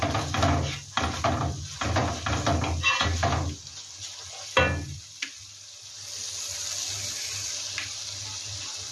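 Wooden spatula stirring and scraping a thick tomato-and-onion curry sauce around a stone-coated frying pan in quick repeated strokes for about four seconds. There is a single knock of the spatula against the pan a little after that. Then the sauce sizzles softly and steadily in the pan.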